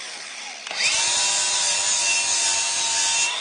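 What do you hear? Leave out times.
Angle grinder blending the weld on a repaired aluminum outboard skeg. Its motor whine falls away as it spins down.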